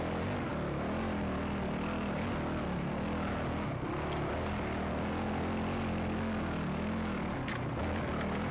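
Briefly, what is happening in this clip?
Enduro motorcycle engine running loud and continuously under load on a rough trail, its note wavering up and down with the throttle.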